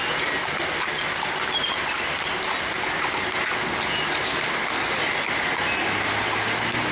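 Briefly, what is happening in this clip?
Horse hooves clip-clopping on an asphalt street as horse-drawn carriages pass, with many short clicks and knocks.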